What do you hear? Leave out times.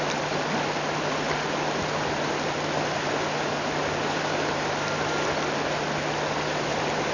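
Steady rush of flowing river water, with a low steady hum underneath.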